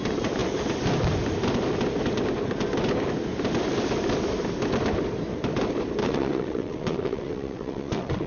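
Aerial fireworks shells bursting in quick succession: many sharp bangs and crackles close together over a steady low rumble, thinning out near the end.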